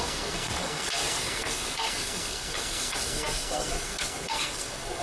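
Metal spatula scraping and clacking on a hot flat steel griddle while a chopped meat and tomato mixture fries, with a steady sizzle underneath and irregular sharp clacks about every half second.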